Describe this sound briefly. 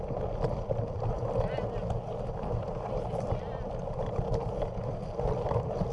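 Muffled, steady rumble of wind and tyres on a gravel and dirt trail, picked up by a mountain bike's action-camera microphone while riding.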